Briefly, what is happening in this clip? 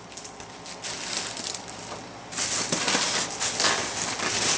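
Plastic packing material, air pillows and bubble wrap, being crinkled and crushed flat to deflate it for recycling, giving a continuous crackle and rustle.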